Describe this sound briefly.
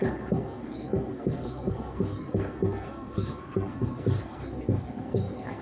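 Marker writing on a whiteboard: quick knocks and scrapes of the pen strokes.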